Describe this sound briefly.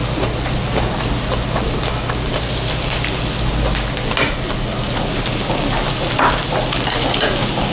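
Thin-sliced pork belly (daepae samgyeopsal) sizzling on a cast-iron pot-lid griddle, a steady hiss, with scattered clicks of metal chopsticks against the griddle.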